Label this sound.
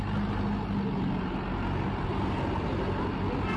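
tractor engine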